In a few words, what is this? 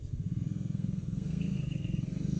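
engine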